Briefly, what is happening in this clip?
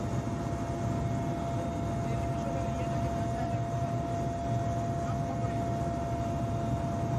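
Helicopter turbine engines and rotor in flight, heard from inside the cabin: a steady, loud drone with a high whine over it.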